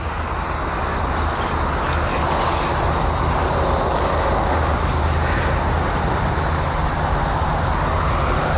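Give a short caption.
Steady low outdoor rumble throughout.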